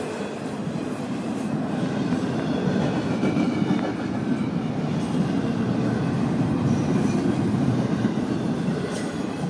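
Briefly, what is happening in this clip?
Florida East Coast Railway intermodal freight cars rolling steadily past at close range: a continuous rumble and clatter of wheels on rail, with a few brief high wheel squeals.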